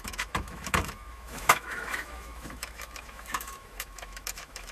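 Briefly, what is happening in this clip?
Irregular clicks and light metal clinks as a pulled car radio unit and its thin metal removal tools are handled.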